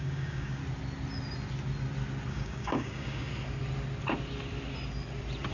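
Steady low mechanical hum, like a motor running, with two sharp clicks, about three seconds in and again just over a second later.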